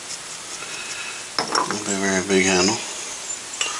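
A man's voice, a short drawn-out hum or mumble about two seconds in, just after a light tap. The rest is quiet room sound.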